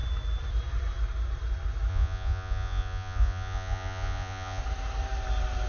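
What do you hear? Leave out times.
Motor and propeller of a radio-controlled paramotor (model paraglider) running in flight, a pitched hum whose pitch rises and falls in several slow glides as the throttle changes, with a steady low rumble underneath.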